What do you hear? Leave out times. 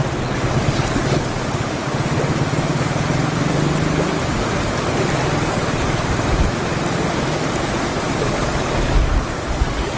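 Shallow, fast-flowing river rushing over rocks and gravel close by, a loud, steady wash of water.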